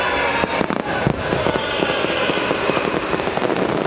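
Aerial fireworks going off: a run of sharp bangs and crackles, the loudest cluster about a second in, over a steady noisy background.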